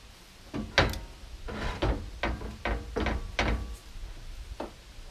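Heavy steel gooseneck hitch frame clanking against the truck's steel frame rails and side brackets as it is set in place: one sharp clank about a second in, then a quick run of metal knocks and one more near the end.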